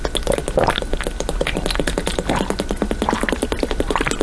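Water bubbling: a dense, irregular stream of small pops, as of air bubbles rushing through water.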